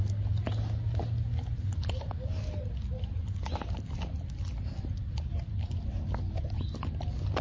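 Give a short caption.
A dog chewing and gnawing raw meat (a raw lamb shank and ground beef), with many short, sharp clicks of teeth scattered throughout.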